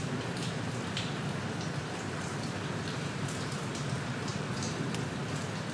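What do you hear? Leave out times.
Steady rain falling, an even hiss with scattered sharper drops ticking irregularly on nearby surfaces.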